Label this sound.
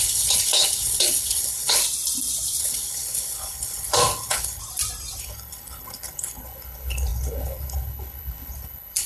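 stir-frying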